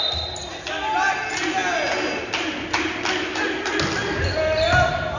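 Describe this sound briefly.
Indoor volleyball rally in a gymnasium: players and onlookers shouting and calling throughout, with the dull thuds of the ball being hit and bouncing on the hardwood floor.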